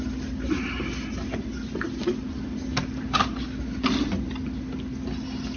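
A person chewing food, with scattered soft mouth clicks and food-handling ticks, over a steady low hum.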